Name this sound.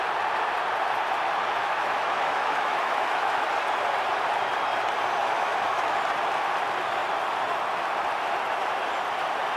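crowd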